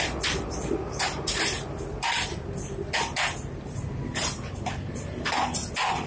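Light metallic clicks and taps of a small steel bowl and utensils knocking against a stainless steel basin as things are handled in it, about ten irregular clicks.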